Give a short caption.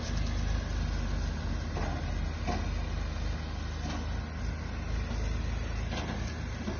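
Tractor's diesel engine running steadily under load as it hauls a trailer of wooden poles, growing gradually fainter as it moves away.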